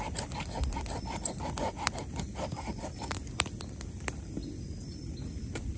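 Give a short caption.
A blade scraping and cutting into a dry wooden branch, in irregular strokes, with many scattered sharp clicks from a small campfire crackling beside it.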